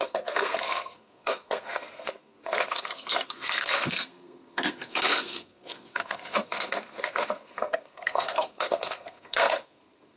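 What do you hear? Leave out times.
Wooden spoon scraping and knocking in a metal saucepan, and stones clinking onto a china plate as soup is spooned out, in repeated bursts of clatter with short pauses.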